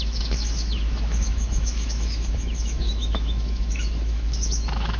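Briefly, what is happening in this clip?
Bush ambience of many small birds chirping and calling in quick, short notes, over a steady low rumble.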